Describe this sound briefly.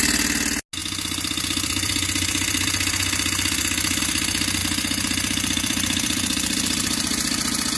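Okmo Microcosm Rider-Ericsson hot-air pumping engine running steadily.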